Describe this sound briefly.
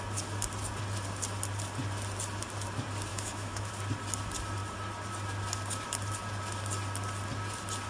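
Metal knitting needles clicking faintly and irregularly as stitches are knitted by hand, over a steady low electrical hum.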